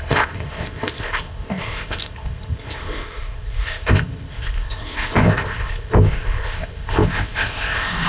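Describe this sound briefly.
Knocks and clunks from someone climbing into a Sumitomo SH300-5 excavator's cab and handling it, over a steady low rumble.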